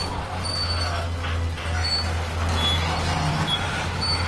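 Ceiling-mounted garage door opener motor running steadily with a low hum as it raises a sectional garage door.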